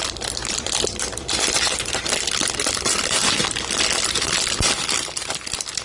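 Thin clear plastic wrapping crinkling and tearing as it is pulled open off a packaged sponge. A single sharp click about four and a half seconds in.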